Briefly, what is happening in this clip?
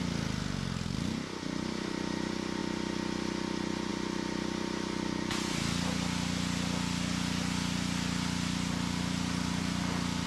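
Pressure washer running steadily, with the hiss of water spraying from the wand.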